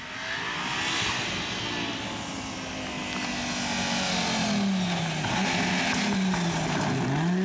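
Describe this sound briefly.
Rally cars driven flat out one after another, engines revving hard with the pitch climbing and dropping through gear changes and lifts, with tyre and gravel noise.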